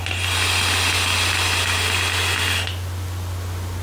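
Tauren rebuildable dripping atomizer firing during a draw: a click, then about two and a half seconds of hissing with small crackles as air is pulled over the hot coil.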